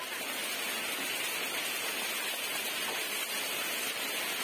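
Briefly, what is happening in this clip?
Heavy rain pouring down: a loud, steady hiss.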